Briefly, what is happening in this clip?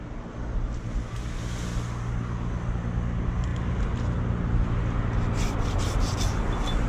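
An engine runs steadily in the background under brushing and rustling of birch branches and leaves being handled.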